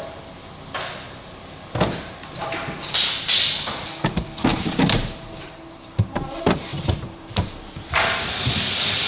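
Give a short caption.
A run of sharp knocks and clicks as plywood and MDF furniture panels and drawer parts are handled and fitted together, including a metal drawer pull being pressed into its recess. A short hiss comes in late on.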